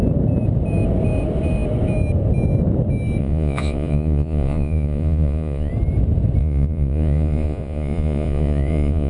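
Wind rushing over the microphone in flight under a paraglider, with a paragliding variometer beeping in short high pulses whose pitch shifts, several sliding upward, the tone a vario gives when climbing. A sharp click about three and a half seconds in.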